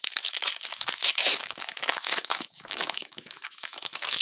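Foil trading-card pack wrapper being torn open and crinkled in the hands: a dense, continuous crackle of the foil, loudest about one and a half seconds in and again near the end.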